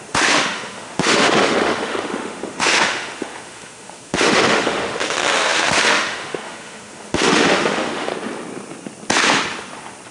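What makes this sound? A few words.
firework cake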